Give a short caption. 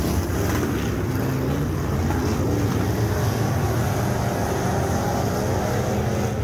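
A pack of dirt-track modified race cars running hard together around the oval, their engines loud and steady, with engine notes rising and falling as drivers lift and get back on the throttle through the turns.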